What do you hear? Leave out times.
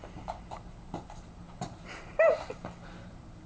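Scattered soft taps and rustles of a kitten pawing at a feather toy on carpet beside a fabric cat tunnel, over a steady low hum.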